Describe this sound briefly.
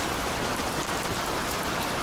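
Steady recorded rain: an even hiss with many scattered, sharp drop ticks.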